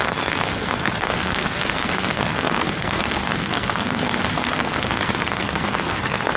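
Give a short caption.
Steady rain falling: an even hiss with a dense scatter of small drop ticks.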